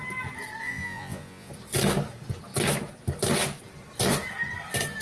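Cleaver chopping through a white onion onto a plastic cutting board: about five sharp knocks, roughly one every 0.7 s, starting about two seconds in.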